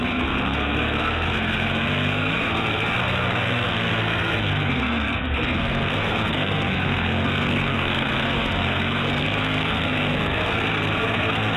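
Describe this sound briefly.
Dirt modified race car's V8 engine, heard loud from inside the cockpit, its pitch rising and falling with the throttle lap after lap.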